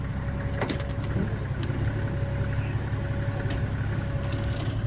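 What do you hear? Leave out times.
Off-road 4x4's engine pulling at low revs while crawling through an obstacle.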